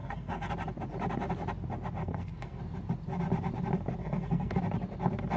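Plastic scraper rubbing and scraping along the edge of a plastic scooter body panel in many quick, short strokes, working off leftover glue residue.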